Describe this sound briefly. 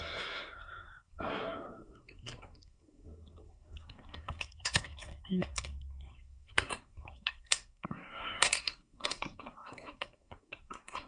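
Small clicks, taps and light rustling of parts being handled as a MacBook logic board is worked out of its case.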